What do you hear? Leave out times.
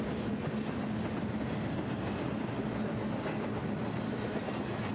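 Double-stack intermodal freight train's loaded well cars rolling past, steel wheels running on the rails in a steady rumble with a constant low hum.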